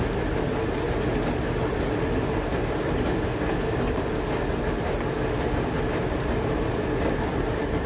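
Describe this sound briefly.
Steady rumbling noise aboard a motorboat, engine and water together, unbroken throughout.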